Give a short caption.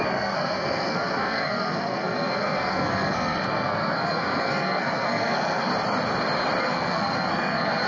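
Rockwell B-1B Lancer's four turbofan engines running at taxi power.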